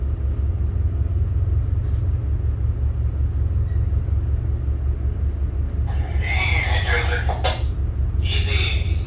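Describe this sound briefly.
Tugboat's diesel engines running steadily, heard inside the wheelhouse as an even low rumble.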